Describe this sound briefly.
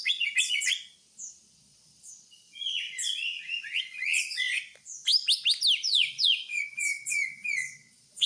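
Cucak hijau (greater green leafbird) singing.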